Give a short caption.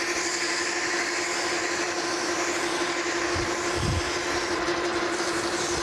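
Metal lathe running, with its rotary phase converter, turning a steel shaft while a strip of fine emery cloth is held against it to polish it: a steady machine hum under a continuous rubbing hiss of abrasive on metal.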